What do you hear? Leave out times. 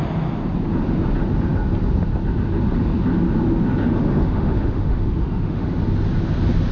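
Car ferry underway at sea, heard from the open stern deck: a steady low rumble of the ship with wind and wake noise.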